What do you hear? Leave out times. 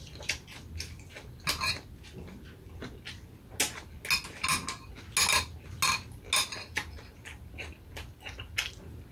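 Metal spoon clinking and scraping against ceramic bowls and a plate.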